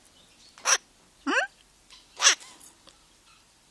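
Pet parrot giving short, high-pitched chirps, once about a second in and again near the middle, with a brief questioning 'mm?' in between.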